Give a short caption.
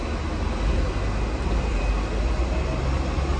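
Hong Kong double-deck VVVF tram running along its street track.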